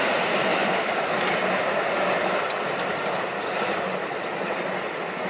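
JR Kyushu 783 series electric limited express train running away into the distance, its rolling rumble slowly fading. Birds start chirping faintly about three seconds in.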